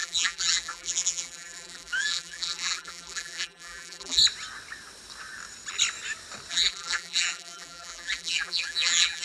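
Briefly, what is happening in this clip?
Birds chirping and chattering.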